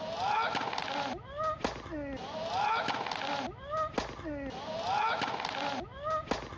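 Tennis serves heard four times, about two seconds apart: a racket strikes the ball with a sharp crack, and the server lets out a short exhaled grunt that slides in pitch. The grunts are the natural, unforced kind that come out with the breath on the stroke.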